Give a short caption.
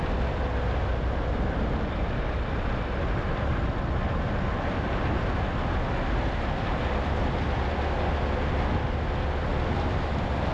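Steady road and wind noise from a vehicle driving along a paved road, with a strong low rumble underneath.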